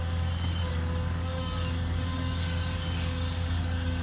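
Sunward SWE210 long-reach excavator's diesel engine running steadily under digging load, a deep even hum with a faint whine above it as the boom lifts a bucket of mud.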